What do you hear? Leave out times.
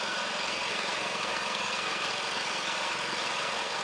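Kubota four-row riding rice transplanter's engine running steadily close up as the machine works the paddy.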